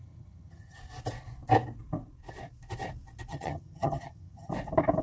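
Kitchen knife slicing garlic cloves on a wooden cutting board: soft, irregular taps of the blade on the board.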